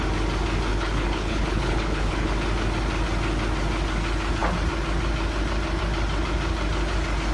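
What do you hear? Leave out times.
An engine idling steadily, an even drone with a constant low hum and no change in speed.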